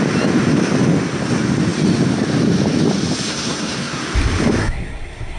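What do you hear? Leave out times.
Wind buffeting the microphone over a rushing, surf-like noise, fluttering unevenly.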